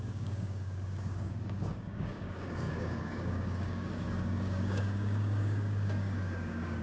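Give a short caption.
A heavy vehicle's engine idling steadily, a deep even hum with a faint whine above it, and a few light knocks.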